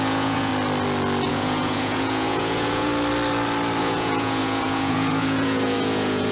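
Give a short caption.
A car engine revved up and held at high revs, its pitch wavering slightly.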